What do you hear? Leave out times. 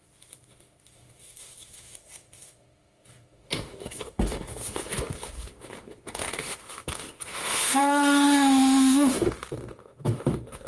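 Hands unpacking a styrofoam shipping container from a cardboard box.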